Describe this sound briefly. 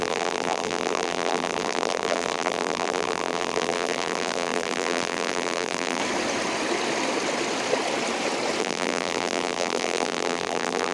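Small river babbling over stones, a steady rush of flowing water.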